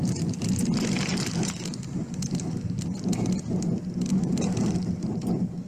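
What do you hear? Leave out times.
Car driving along a gravel road, heard from inside the cabin.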